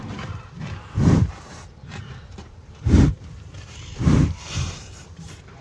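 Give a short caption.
White rhinoceros breathing close to the microphone.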